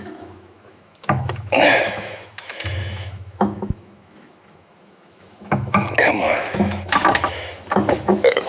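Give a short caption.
A man muttering and grunting indistinctly while he works, with scattered sharp clicks and knocks of metal tools against the engine.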